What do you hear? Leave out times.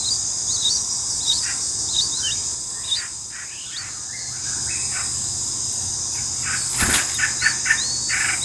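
Nestling songbirds begging.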